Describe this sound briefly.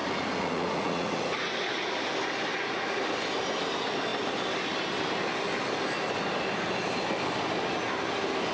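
Union Pacific 844, a 4-8-4 steam locomotive, approaching and passing at speed, with the sound growing louder as it nears.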